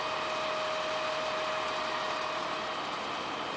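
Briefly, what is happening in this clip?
American LaFrance Metropolitan fire engine idling, a steady, even engine noise with a thin whine that comes and goes.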